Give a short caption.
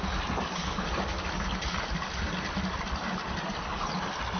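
Wind buffeting the microphone as a low rumble.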